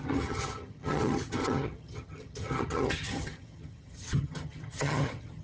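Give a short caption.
Scissors trimming excess heat transfer vinyl from the edges of a glass pane: soft, irregular scraping and rustling strokes, some louder than others.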